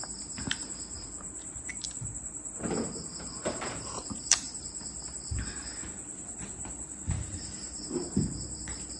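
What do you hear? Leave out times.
Crickets trilling steadily: one continuous high trill.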